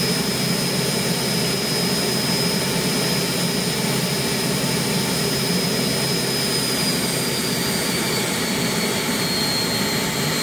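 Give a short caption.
Turbomeca gas turbine engine running on a ground-run test stand: a loud steady rush with a high turbine whine.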